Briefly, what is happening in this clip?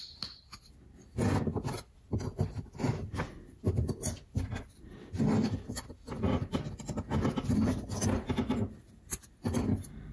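Knife parts (scales, steel liners, blade and pins) being handled and fitted together: irregular clicks, taps and short scrapes of hard pieces against each other and the workbench.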